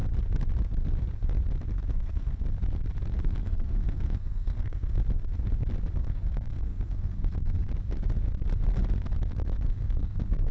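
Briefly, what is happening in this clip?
Wind buffeting the microphone of a camera mounted on the outside of a moving Subaru Impreza WRX STI, mixed with tyre and road noise: a loud, steady low rumble.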